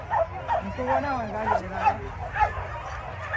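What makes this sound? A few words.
dog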